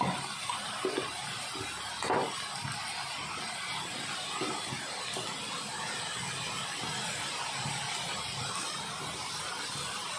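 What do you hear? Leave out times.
Gram-flour-coated potato fries sizzling steadily in hot refined oil in a black kadai.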